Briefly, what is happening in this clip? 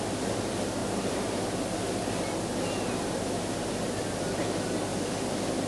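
Steady hiss with the low murmur of a large indoor crowd, an even background with no sudden sounds.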